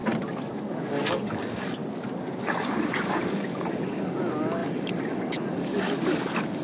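Sea water lapping and sloshing around a small open fishing boat, with a few short sharp knocks.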